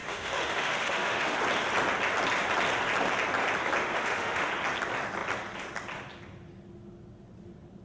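Audience applauding: dense clapping that starts at once, holds steady, and dies away about six seconds in.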